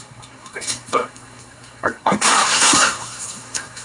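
Kitchenware being handled: a few light knocks, then a louder clatter about two and a half seconds in.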